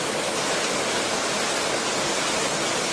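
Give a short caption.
Torrential rain pouring down on open ground, standing water and a car, a loud, steady hiss of water, with wind buffeting the microphone.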